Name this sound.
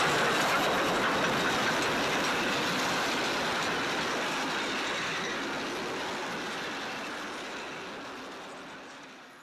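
steam train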